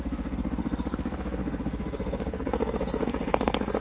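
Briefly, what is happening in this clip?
A low-flying firefighting aircraft's engine drone swells as it passes overhead.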